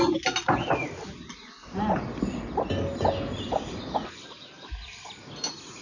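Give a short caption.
Chickens clucking and calling, with a few sharp clinks of cutlery and dishes at a table.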